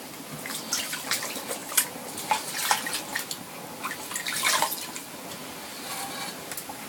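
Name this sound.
wet clay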